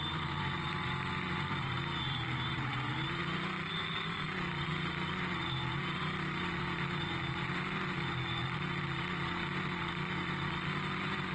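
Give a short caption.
Quadcopter's electric motors and propellers heard from its onboard camera: a loud, steady buzz whose pitch drifts up and down as the motors change speed to hold the flight.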